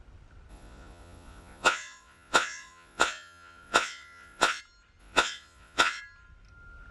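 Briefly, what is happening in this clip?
9mm Glock 17 in a Roni carbine conversion kit firing single shots in strings.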